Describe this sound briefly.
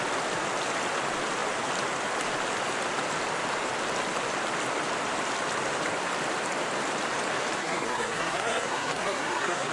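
Steady rushing of running water, like a stream.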